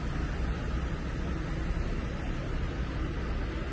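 Heavy truck hauling a trailer rolling past: a steady low rumble with road noise.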